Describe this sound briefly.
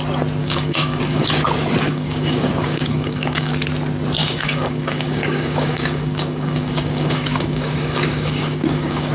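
Two people biting into and chewing toasted bread sandwiches: irregular crunches and wet mouth clicks, close to the microphone, over a faint steady hum.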